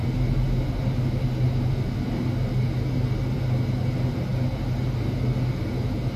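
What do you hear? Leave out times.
Steady low hum with a rumbling undertone, even throughout, with faint steady higher tones above it.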